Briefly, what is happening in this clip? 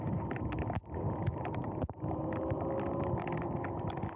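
Sur-Ron X electric dirt bike riding on wet pavement: a motor whine that slowly rises and falls in pitch with speed, over a steady rush of wind and tyre spray. Frequent sharp ticks of rain hitting the camera run through it.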